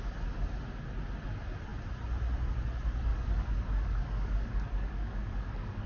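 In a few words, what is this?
street ambience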